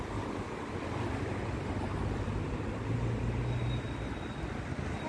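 Road traffic noise from slow, congested city traffic: many car engines running and tyres rolling as a steady rumble. A low engine hum grows louder for about a second past the middle.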